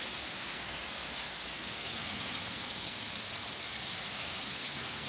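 Moderate to heavy rain from a passing cumulonimbus shower, falling steadily as an even hiss with no let-up.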